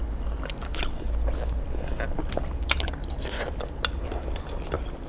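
A person chewing braised pork belly close to the microphone: wet mouth clicks and smacks at irregular intervals, over a low steady hum.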